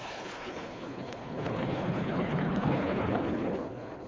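Military aircraft flying over in formation: a steady rushing engine noise that swells to its loudest about three seconds in, then eases off.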